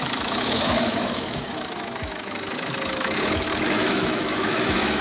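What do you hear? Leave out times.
Renault Mégane III diesel engine idling with an even ticking diesel clatter, now sitting on a freshly replaced engine mount.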